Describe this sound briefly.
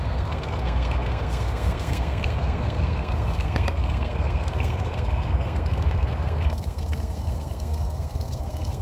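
Wind buffeting the microphone.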